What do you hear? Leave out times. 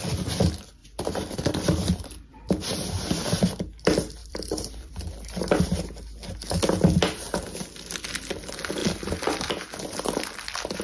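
Slabs of gym chalk being snapped and crushed by hand: a long run of irregular dry crunches and cracks with brief pauses.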